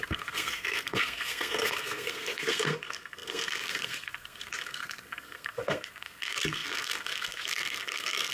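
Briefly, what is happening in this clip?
A cardboard slime-kit box being opened by hand: paperboard tearing and scraping with irregular crackling and a few sharp knocks.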